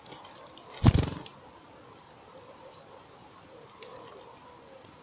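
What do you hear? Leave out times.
Small garden birds feeding at a wooden bird table heaped with seed: faint, scattered clicks and taps of pecking and hopping.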